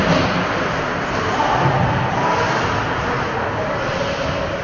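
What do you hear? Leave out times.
Ice hockey rink ambience during a stoppage in play: indistinct voices of players and spectators echoing in the arena, with skates on the ice.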